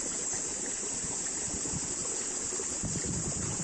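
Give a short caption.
A small shallow woodland stream trickling over stones, under a steady high-pitched drone of insects that carries through the whole time.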